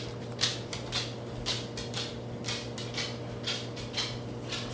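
A toddler's bare feet slapping on a hardwood floor in steady steps, about two a second, over a steady low hum.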